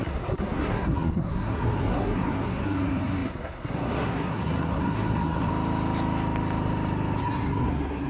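Hero HF Deluxe motorcycle's 97 cc single-cylinder four-stroke engine running steadily while riding. It dips briefly about three and a half seconds in, then runs evenly again.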